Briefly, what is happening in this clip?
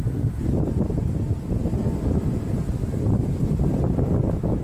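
Wind buffeting the microphone.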